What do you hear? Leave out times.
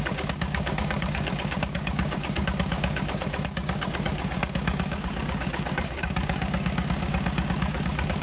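Air-cooled inline two-cylinder Wisconsin THD 18 hp engine in a Sears GT/18 garden tractor, running steadily through upright open exhaust stacks.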